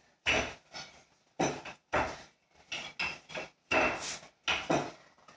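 Wooden rolling pin knocking and rolling against a floured board as dough is rolled out flat, about a dozen irregular knocks.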